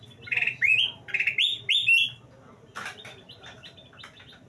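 Caged kutilang emas, a bulbul, singing: one loud phrase of about five rising, whistled notes, with soft chattering before and after it.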